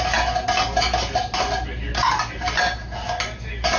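Metal spoon scraping and clinking against the inside of a tin can as table cream is scooped out, in a run of repeated scrapes and knocks. The two loudest clinks come just past the middle.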